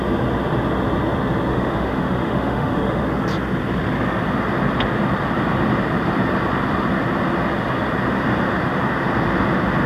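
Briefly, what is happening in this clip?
Car driving at steady speed, heard from inside the cabin: a continuous blend of engine and tyre-on-road noise.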